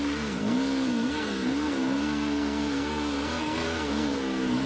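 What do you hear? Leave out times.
Enduro dirt bike engine heard from on the bike, its revs rising and falling constantly with the throttle as it is ridden over a rough, rocky trail, with a few brief drops when the throttle is closed.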